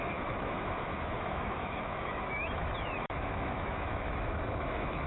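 Steady open-air ambience with a low rumble of wind on the microphone, and a couple of faint high chirps near the middle; the sound drops out for an instant just past halfway.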